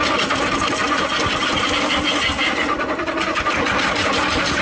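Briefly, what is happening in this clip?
Belt-driven wood lathe running while a hand-held chisel cuts into a spinning coconut palm log: a steady motor hum under a dense, rasping cut.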